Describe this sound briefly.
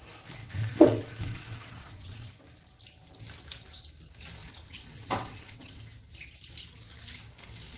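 Tap water running steadily into a stainless steel sink while hands rinse eels in a plastic basket, with a few brief louder bumps.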